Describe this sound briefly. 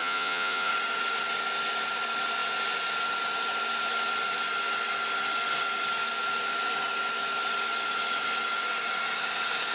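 CNC router spindle whining at high speed while its bit mills a wooden door panel, with a steady hiss of cutting through the wood. The whine holds one pitch.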